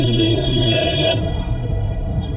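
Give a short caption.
Car horns honking in heavy traffic.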